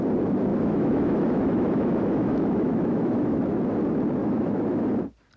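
Steady rushing roar of a volcanic eruption over the lava flow, with no distinct bangs, cutting off suddenly shortly before the end.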